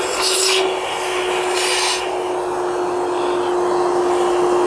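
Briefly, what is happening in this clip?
Vacuum cleaner running steadily with a constant hum, sucking leftover toner out of a photocopier's developer unit.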